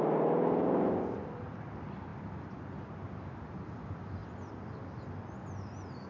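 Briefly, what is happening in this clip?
2024 Ford Mustang GT's 5.0-litre V8 driving.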